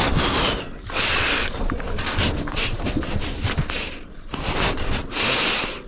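Footsteps and breathing of a person walking, heard as irregular bursts of hiss and scuffing about once a second over a low rumble.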